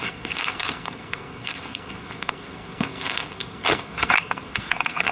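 Plastic packaging crinkling and small plastic bottles clicking and tapping as they are handled and set down, with a cluster of sharper clicks in the second half.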